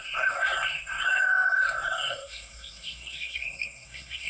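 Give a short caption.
Small birds chirping throughout over a steady high insect trill.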